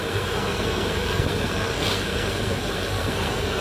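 Steady low hum and hiss of background noise, with one faint click about one and a half seconds in.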